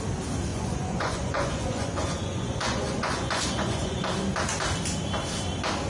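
Chalk tapping and scratching on a chalkboard as writing goes on: a run of short, sharp, irregular strokes beginning about a second in, over a low steady room hum.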